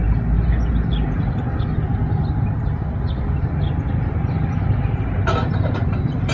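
Outdoor ambience: a steady low rumble like wind, with faint short bird chirps scattered through it and two brief sharp noises near the end.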